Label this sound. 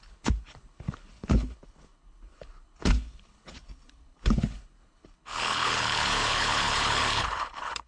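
digging bar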